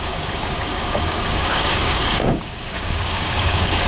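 A car door slams shut once, sharply, about two and a half seconds in, over the steady low hum of the car's engine idling.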